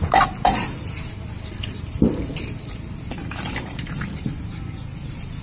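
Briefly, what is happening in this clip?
Eggshells tapped and cracked against an aluminium idli plate, with eggs dropping into its cups.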